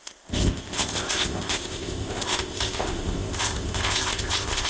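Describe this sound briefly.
Rapid plastic clicking and clacking of a 3x3 speed cube being turned by hand, the layers snapping round in quick flurries over a steady low hum.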